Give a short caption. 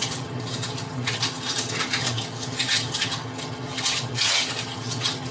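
Foil booster-pack wrapper crinkling and tearing open as it is unwrapped.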